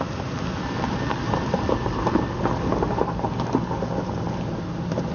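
2002 Chevrolet Silverado 1500 pickup's 4.8-litre V8 running at low speed while the truck creeps along a gravel drive, its tyres crackling over dry leaves and gravel. The crackling is thickest from about one to four seconds in, over the steady engine hum.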